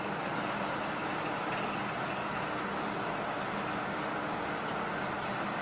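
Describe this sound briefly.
Construction material hoist running steadily while its cage travels on the mast, a constant mechanical hum with no starts or stops.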